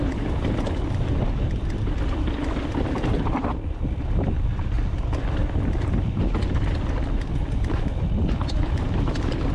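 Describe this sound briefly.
Specialized Stumpjumper full-suspension mountain bike running fast down a dirt trail: a steady rush of wind on the microphone and tyres on the ground, with frequent sharp knocks and rattles as the bike hits bumps and roots.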